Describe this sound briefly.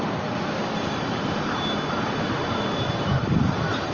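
Steady outdoor background rumble, the kind made by a passing aircraft or distant city traffic.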